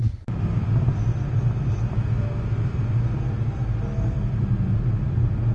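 Steady low rumble of engine and road noise from a Dodge Dakota pickup driving, heard from inside the cab.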